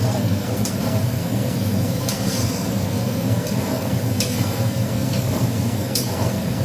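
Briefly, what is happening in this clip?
Light clicks and taps of sliced onions and fingers against a steel wok, spread through a steady low kitchen hum.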